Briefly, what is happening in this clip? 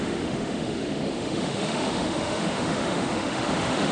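Ocean surf breaking on a sandy beach.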